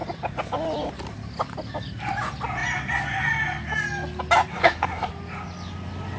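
Gamecocks crowing and chickens clucking; one long, drawn-out crow begins about five and a half seconds in. Two sharp knocks, the loudest sounds, come about four and a half seconds in.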